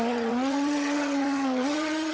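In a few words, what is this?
rally car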